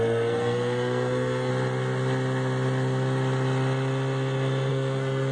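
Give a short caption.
1960s Mercury Merc 110 9.8 hp two-stroke outboard opened up to full throttle.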